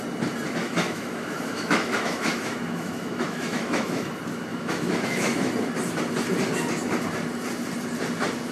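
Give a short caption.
Interior of a moving diesel passenger train: a steady hum and rumble of the carriage running along the track, with irregular clacks of the wheels over rail joints.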